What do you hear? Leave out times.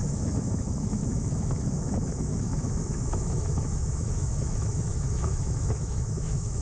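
Ride-on miniature garden railway train running along its track.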